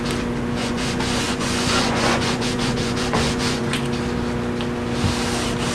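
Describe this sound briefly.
Rag loaded with wood stain being rubbed in short strokes over a wooden cabinet door, working the stain into the panel's groove and corners: a faint, uneven scratchy rubbing.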